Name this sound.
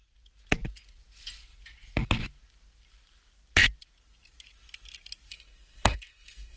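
climbing gear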